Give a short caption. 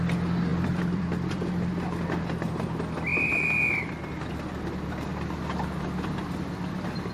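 Miniature ride-on railway train running along the track: a steady engine drone with wheel and rail noise.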